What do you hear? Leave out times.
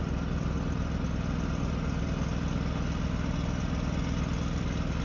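An engine running at a steady speed, an even low drone with a steady hum.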